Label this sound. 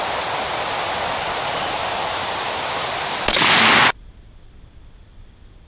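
rifle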